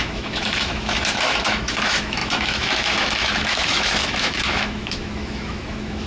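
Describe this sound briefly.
A plastic bag of shredded cheese crinkling and rustling as cheese is shaken out of it over a lasagna layer, in several spells of fine crackle. A faint steady hum underneath.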